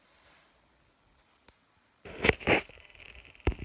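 Faux fur coat fabric rustling close to the microphone: a quiet first half, then two loud rubbing rustles about halfway through and a single sharp click near the end.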